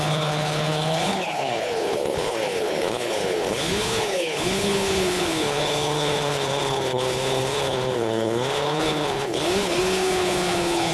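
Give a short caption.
Ported Stihl 661 two-stroke chainsaw with a 28-inch bar and full-comp chain, running at full throttle and cutting through a large log.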